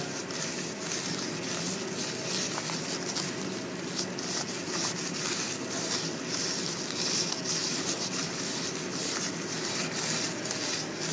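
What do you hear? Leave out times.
Plastic shopping-bag strip crinkling and rustling steadily as it is pulled from a pile and wound by hand into a ball of plastic-bag yarn.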